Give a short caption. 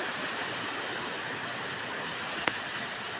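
Steady rush of water running over rocks at a small waterfall, slowly getting quieter.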